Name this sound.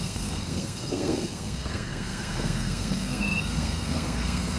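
fridge compressor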